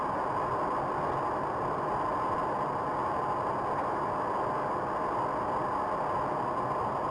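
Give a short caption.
Steady vehicle engine and road noise, unchanging throughout, with a constant high hum over it.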